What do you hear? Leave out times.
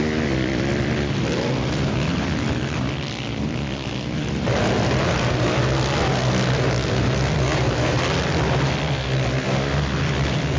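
Several ATV engines racing together, their revs rising and falling and overlapping as the quads accelerate and back off around the track.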